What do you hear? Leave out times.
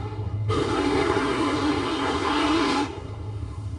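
Diesel locomotive air horn sounding a long series of blasts for a grade crossing, mostly long with a few short ones, as a chord of several steady tones. Under it runs the steady low rumble of the loaded tank train.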